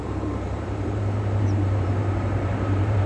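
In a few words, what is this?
drone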